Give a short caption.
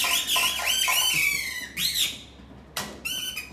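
A kathputli puppeteer's mouth reed whistle (boli) squeaking the puppets' voices in fast, high, warbling chirps, in several runs.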